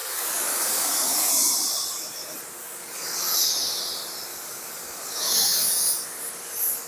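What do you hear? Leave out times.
Water spraying onto a car to rinse off soap suds.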